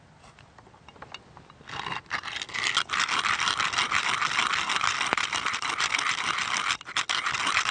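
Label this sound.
stirring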